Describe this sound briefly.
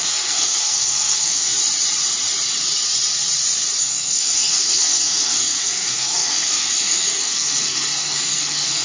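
CNC gantry plasma torch cutting metal plate, a loud, steady hiss of the plasma arc.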